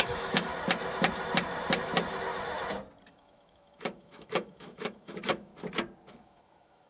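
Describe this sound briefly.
Chevrolet 283 small-block V8 in a dump truck running just after a cold start: a steady engine sound.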